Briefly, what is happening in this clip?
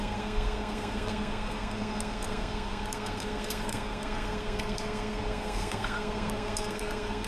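Scattered light clicks and taps of small metal parts and tweezers as an iPhone 6 Plus logic board is pressed back into its housing.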